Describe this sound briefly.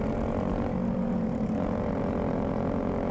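Racing kart engine heard from onboard, running hard: its pitch climbs steadily along each straight and drops sharply when the driver lifts for a corner, several times over.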